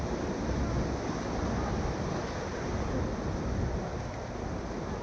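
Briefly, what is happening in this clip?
Steady rushing of river whitewater in and below a rapid, heard from a raft.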